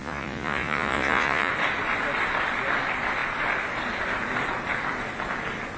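Crowd applauding, swelling about half a second in and tapering off near the end.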